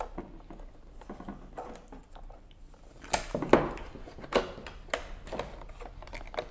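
Clear plastic packaging sleeve on a cardboard box being handled and pried at, giving a run of crinkles, taps and clicks. The loudest sharp snaps come about three seconds in.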